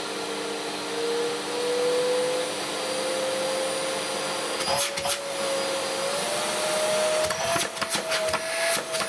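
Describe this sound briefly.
Hoover EcoG bagged cylinder vacuum cleaner, an 1100-watt model, running with a steady motor whine.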